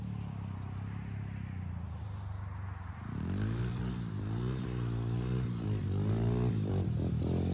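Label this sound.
motorcycle engine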